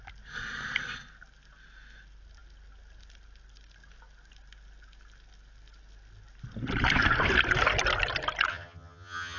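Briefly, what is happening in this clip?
Scuba diver breathing through a regulator underwater.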